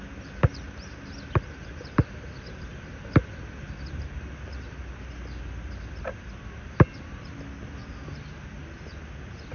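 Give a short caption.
Basketball bouncing on an outdoor asphalt court: sharp single bounces at irregular intervals, sometimes two or three in quick succession.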